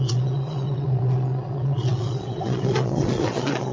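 Soda vending machine running with a steady low hum, with a couple of faint clicks about a third of a second in and again near the end.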